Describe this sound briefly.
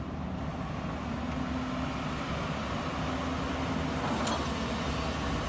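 JCB JS205SC tracked excavator's diesel engine idling steadily.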